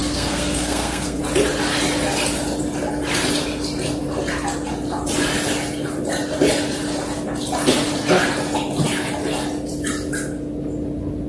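Chicken broth pouring from a carton into a large pot, an uneven splashing stream that dies away near the end, over a steady low hum.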